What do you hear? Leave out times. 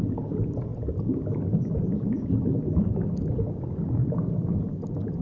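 Steady low underwater rumble, the muffled water ambience picked up by an underwater camera moving through a sunken wreck.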